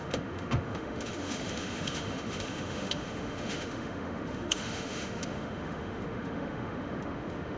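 Steady hum of a car cabin with the engine running. A few light clicks and knocks come from the drink can, glass cup and foam takeout box being handled, the sharpest about four and a half seconds in.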